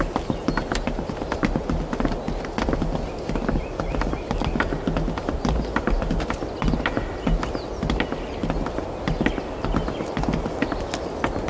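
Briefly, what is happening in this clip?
Footsteps of several people walking down wooden stairs and along a wooden walkway: many irregular hard footfalls knocking on the boards.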